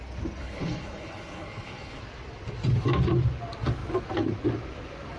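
Steady low rumble of a locomotive workshop. About two and a half seconds in comes a loud cluster of knocks and clatter, with a few more knocks about a second later.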